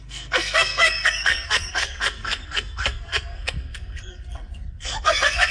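High-pitched laughter in quick repeated pulses, several a second, starting about half a second in, easing off briefly near 5 s and picking up again at the end.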